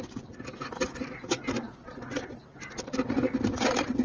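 Small clicks and scrapes of a screwdriver working a terminal screw on a rice cooker's base, fastening the lead of a replacement thermal fuse. The clicks come thicker and louder in the last second or so.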